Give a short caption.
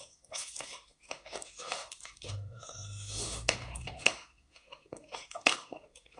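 Close-miked slurping and chewing of instant noodles eaten with chopsticks: wet slurps.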